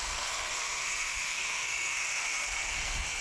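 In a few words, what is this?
water spray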